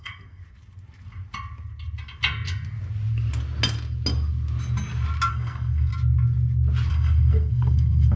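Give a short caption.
Hand socket ratchet clicking in quick back-and-forth strokes as it loosens the pressure-plate bolts of a C5 Corvette clutch.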